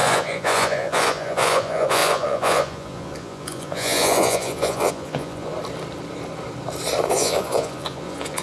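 A child's short, sharp breaths through the mouth, about two a second for the first three seconds, while eating spicy instant noodles: panting to cool a burning mouth. A longer puff of breath comes about four seconds in, and softer mouth noises near the end.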